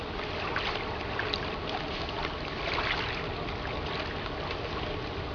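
Small lake waves lapping at the shore: a steady wash of water with a few faint clicks.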